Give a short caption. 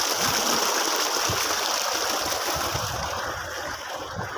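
Steady rush of water gushing from a tubewell's outlet pipe and flowing along the irrigation channel.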